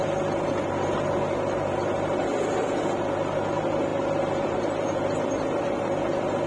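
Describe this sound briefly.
Diesel engines of a JCB 3DX backhoe loader and a John Deere 5045D tractor idling steadily, with an even hum and no revving.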